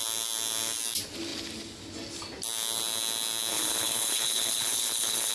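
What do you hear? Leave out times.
Electric tattoo machine buzzing steadily while its needle works ink into skin.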